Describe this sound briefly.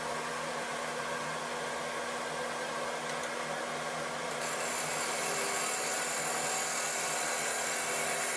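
A turning gouge cutting the outside of a spinning Siberian elm bowl on a wood lathe: a continuous hissing scrape as shavings peel off, swelling and easing as the tool moves, over the lathe motor's steady hum.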